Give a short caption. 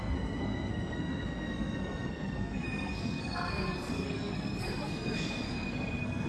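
Bucharest Metro train running between stations: a steady rumble of wheels on the rails under the whine of its electric traction motors.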